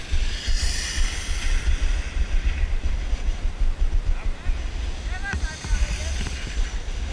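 Wind buffeting the microphone of a camera worn by a skier moving downhill, a steady low rumble, with skis hissing and scraping over soft spring snow, loudest in a turn early on. A short voice sounds briefly past the middle.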